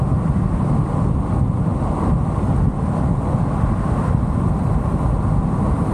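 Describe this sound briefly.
Steady low road noise of a car being driven, an even rumble with no change in pace.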